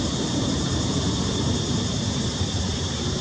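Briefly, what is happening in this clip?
A steady, high-pitched chorus of cicadas buzzing without a break.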